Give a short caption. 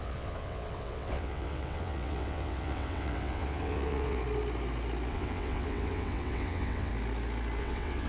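D20P bulldozer's diesel engine running steadily under work, a deep engine drone with a steady low hum.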